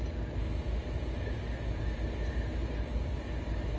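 Steady low rumble and hiss of room noise with no distinct events, such as the ventilation of a large indoor hall gives.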